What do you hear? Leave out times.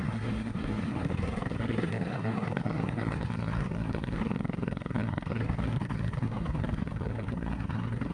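Full-size turbine helicopter hovering low, its main rotor and engines running steadily, with a thin high turbine whine over the rotor noise.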